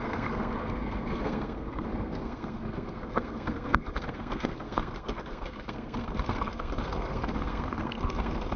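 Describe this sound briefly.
Mountain bike riding fast down a gravel forest trail: tyres rolling over loose stones with many small clicks and knocks from the bike rattling, and wind on the microphone.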